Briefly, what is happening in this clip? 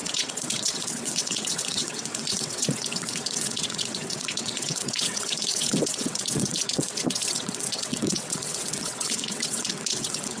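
Water running out of a Mako Pro Skiff's open hull drain in a thin stream and splashing onto pavement, a steady patter of many small drips. It is water that had collected inside the hull, the sign of a water problem in the boat that the owner says needs fixing.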